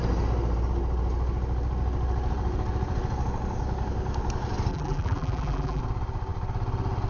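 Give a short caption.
Motorcycle running while being ridden at low speed, heard as a steady engine and road rumble.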